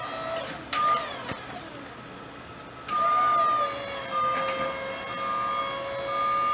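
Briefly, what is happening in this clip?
Grove SM2632BE electric scissor lift.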